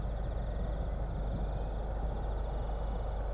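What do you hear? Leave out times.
Distant jet airliner noise across an airfield, most likely an Ansett Boeing 727's three engines: a steady rumble with a faint high whine. A rapid pulsing high buzz runs on underneath.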